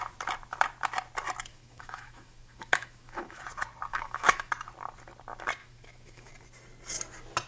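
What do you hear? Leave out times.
Precision screwdriver backing screws out of a smart lock's housing: faint metal-on-metal scraping and many light clicks and ticks as the tool works in the screw heads and the lock is handled.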